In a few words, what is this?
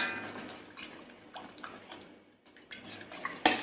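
ladle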